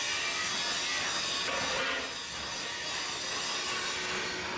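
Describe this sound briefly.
Loud, steady workshop noise of metal fabrication: a continuous dense racket of metal being worked with tools.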